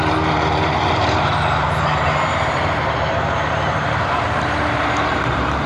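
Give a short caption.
A passing engine: a steady motor drone with several held tones.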